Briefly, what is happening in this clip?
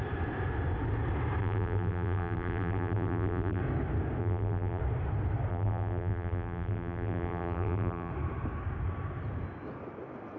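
Airplane engines passing close by.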